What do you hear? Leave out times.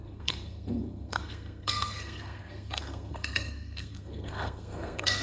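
Metal spoon clinking and scraping against a glass plate while cutting and scooping soft dudroti.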